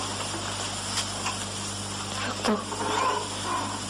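Steady low hum with an even hiss from an old analogue recording. A faint, brief voice comes in around the last second and a half.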